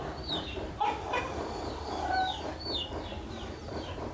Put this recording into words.
a hen with her kids in the grass. A small dog close by has learnt to act, behave and to bark in a similar way to all the other chickens